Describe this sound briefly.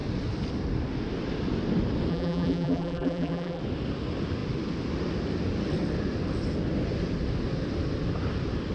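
Wind buffeting the microphone over the steady wash of surf breaking against rocks.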